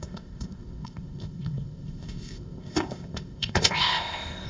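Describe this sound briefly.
A person drinking water from a plastic bottle: small scattered clicks of swallowing and the bottle over a faint steady low hum.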